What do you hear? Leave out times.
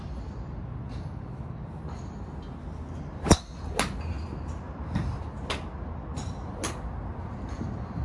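A TaylorMade R9 driver striking golf balls.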